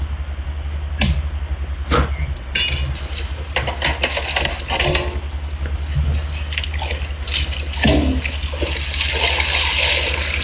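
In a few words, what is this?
washing meat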